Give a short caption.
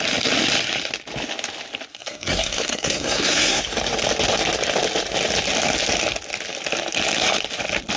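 Newspaper packing being crumpled and pulled apart by hand.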